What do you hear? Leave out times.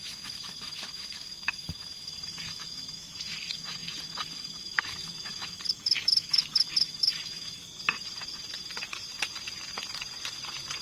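Forest insect chorus: a steady high-pitched drone.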